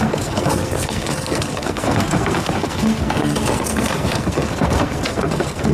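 Horse hooves clip-clopping at a walk while horse-drawn wooden carts and carriages roll away, their wheels and frames rattling in many irregular clicks.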